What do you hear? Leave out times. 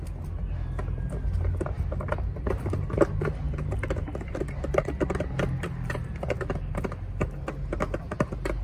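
Chickens pecking feed from a plastic feeder pan: rapid, irregular beak taps and clicks, many at once.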